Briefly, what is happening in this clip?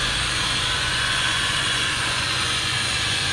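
Creality Falcon 2 diode laser engraver running a job: a steady whir with a high, steady whine from its fans and motors.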